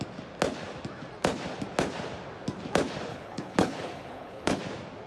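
Aerial firework shells bursting in quick succession, about seven loud bangs spaced under a second apart, with smaller crackling pops between them.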